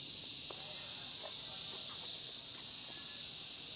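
Cicadas singing in chorus in summer trees: a loud, steady high-pitched hiss that neither rises nor falls.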